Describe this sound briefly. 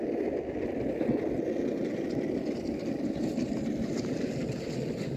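Skateboard wheels rolling over coarse asphalt.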